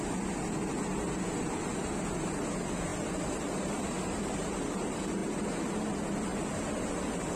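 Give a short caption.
Steady, loud machinery drone with a low hum, unchanging throughout: the background noise of running engines and ventilation in a ship's engine room.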